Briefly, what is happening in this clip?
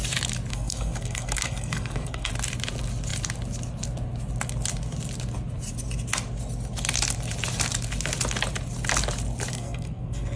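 Hands crushing and crumbling blocks of dyed gym chalk: soft, crumbly crunching broken by frequent sharp cracks and snaps as pieces break, over a steady low hum.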